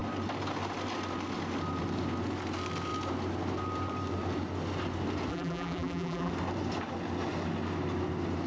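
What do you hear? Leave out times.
Caterpillar tracked excavator's diesel engine running under load as its grapple tears into a wood-framed building, with constant cracking and crashing of splintering timber and falling debris.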